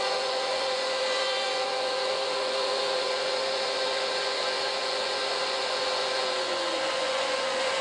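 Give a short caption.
DeWalt trim router with a guide bush running steadily as it cuts a dog hole through Baltic birch plywood against a template, with dust extraction drawing through the hole.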